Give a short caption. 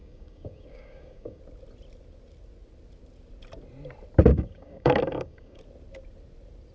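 Handling noises in a kayak while a bass is unhooked and held up.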